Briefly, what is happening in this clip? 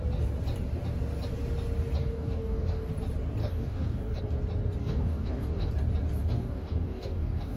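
Mercedes-Benz O500RS 1836 sleeper coach under way, heard from inside the cabin: a steady low engine and road rumble with a faint whine slowly falling in pitch.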